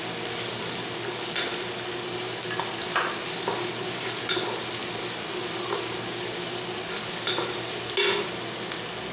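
Sliced onions, cashews and bay leaves frying in oil in a nonstick pot with a steady sizzle, the onions half-fried. A wooden spatula stirring them knocks and scrapes against the pan now and then, loudest a little after seven and a half seconds in.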